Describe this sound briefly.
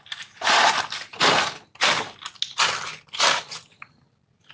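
Crunching, rustling sounds.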